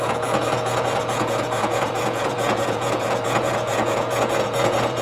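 Vertical milling machine driving a 3-inch face mill across a cast iron exhaust manifold flange on a light finishing pass. A steady motor hum and whine runs under the dry scrape of the inserts cutting, which pulses in a fast, even rhythm.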